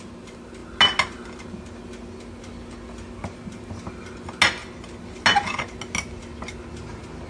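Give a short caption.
Steel table knife clinking and scraping against a ceramic plate and a roasted marrow bone while scooping out the marrow.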